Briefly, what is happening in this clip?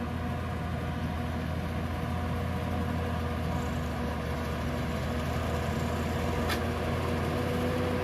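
A Claas Jaguar forage harvester and a tractor running together while the harvester chops maize for silage: a steady, loud engine drone with a low hum.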